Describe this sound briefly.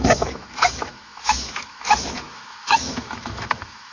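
Drywall being screwed up with a corded screw gun, played back sped up: a quick run of sharp knocks and short high-pitched whirs and chirps.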